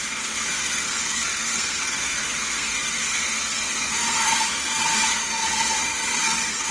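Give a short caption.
Stone bead milling machine running, rough stone beads rattling and grinding against its milling plate as water from a hose runs into the bowl.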